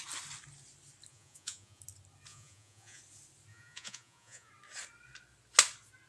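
Light clicks and ticks of a beaded necklace chain being handled, with one sharper click near the end, over a low steady hum.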